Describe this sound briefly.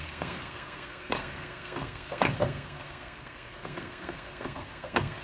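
Water spinach and pork sizzling in a frying pan while a wooden spatula stirs and tosses it, with irregular knocks and scrapes of the spatula against the pan over the steady sizzle.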